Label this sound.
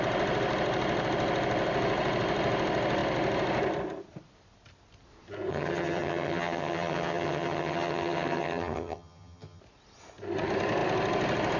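sewing machine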